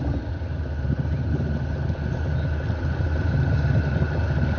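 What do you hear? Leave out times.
A watercraft engine running at a steady pitch: a low hum with a thin whine above it, growing gradually louder.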